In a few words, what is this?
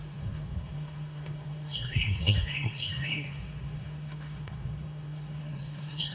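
bird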